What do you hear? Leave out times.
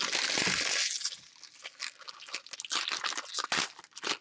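Foil wrappers of baseball card packs crinkling and crackling as they are pulled open by hand, in irregular bursts with short clicks.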